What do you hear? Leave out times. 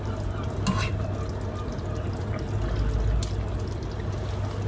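Curry simmering and bubbling in a steel pot on a gas hob.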